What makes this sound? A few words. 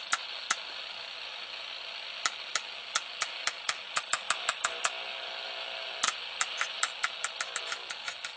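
CB radio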